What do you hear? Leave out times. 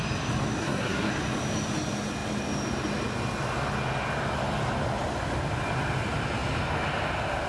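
Airbus A319 jet engines at takeoff thrust during the takeoff roll: a steady, heavy rumble with faint high whining tones over it.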